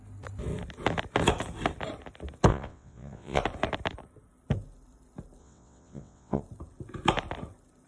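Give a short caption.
A kitchen knife chopping vegetables on a cutting board.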